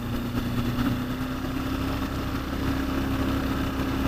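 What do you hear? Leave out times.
ATV engine running steadily while riding over a field, heard close from the machine the camera is mounted on.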